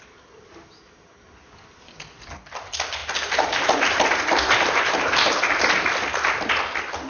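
Audience applauding: a few faint knocks, then clapping that starts about two and a half seconds in and dies away near the end.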